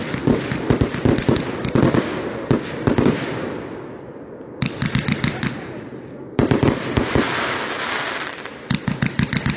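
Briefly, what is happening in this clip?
A 309-shot consumer firework cake (Corona Liquidator) firing.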